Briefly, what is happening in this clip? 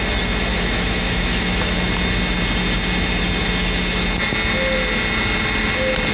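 Steady electrical hum with an even hiss from a VHS camcorder recording, broken by a few faint clicks.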